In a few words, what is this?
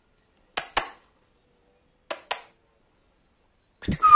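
finger snap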